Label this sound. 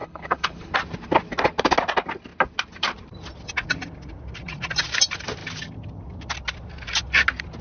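wood boards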